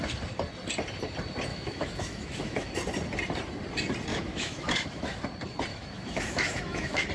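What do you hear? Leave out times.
A train of vintage steel passenger coaches rolling past, wheels clicking and clanking over the track in an irregular run of sharp knocks over a steady rumble.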